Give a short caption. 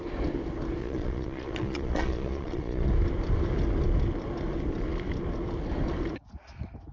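Wind rushing over a handlebar-mounted action camera's microphone as a bicycle rolls downhill on a tarmac lane, with a low rumble and a steady hum beneath.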